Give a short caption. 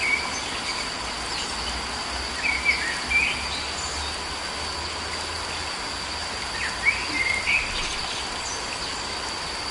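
Forest ambience.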